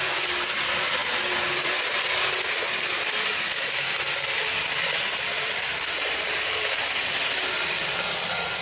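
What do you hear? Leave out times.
KATO N-scale model electric trains running on track: a steady rattling clatter of wheels and drive gears.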